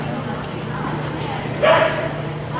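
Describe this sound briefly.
Dog barking during an agility run.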